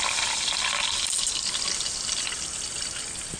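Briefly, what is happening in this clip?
Sunkist soft drink being poured.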